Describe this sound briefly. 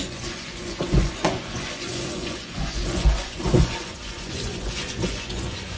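Kitchen tap running into a stainless steel sink while green onion stalks are rubbed and rinsed under it by hand, with a few knocks and clatters against the sink.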